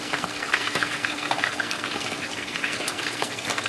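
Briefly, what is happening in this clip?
Whole fish pan-frying in hot oil: a steady sizzle with frequent sharp crackles and pops, over a constant low hum.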